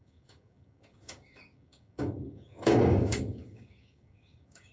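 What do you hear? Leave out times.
A few faint bird chirps and small ticks.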